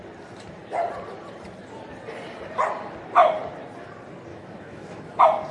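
A dog barking four short, sharp barks, the last two the loudest.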